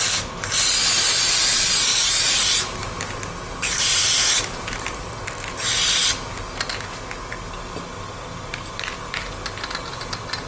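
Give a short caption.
Four short bursts of pressurised spray hissing.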